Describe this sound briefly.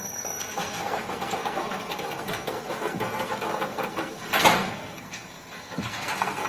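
Loaded freight tank cars rolling slowly past, crawling up a steep grade, with steady wheel-on-rail rumble and clicking.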